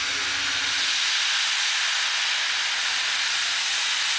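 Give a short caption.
Southern Pacific 4449, a 4-8-4 streamlined steam locomotive, standing and venting steam in a steady hiss.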